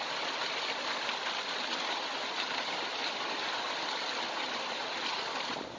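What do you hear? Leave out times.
Waterfall pouring into a shallow rock pool.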